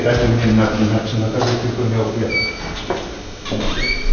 Poznan, Piatkowo district, library entrance - lamp buzz
hypnotic buzz of the lamps in the main hall of the library + distant sounds of the activity in the building